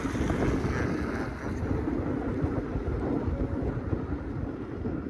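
Wind buffeting the microphone: a loud, uneven rumble that rises and falls with the gusts.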